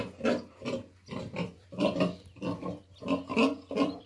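Domestic pig grunting: a quick, even run of short grunts, about three a second.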